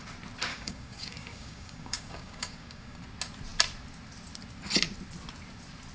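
Light clicks and taps, scattered a second or so apart, as rotor vanes are pushed into the slots of an Ingersoll-Rand 2131 air impact's rotor by hand, over a low steady hum.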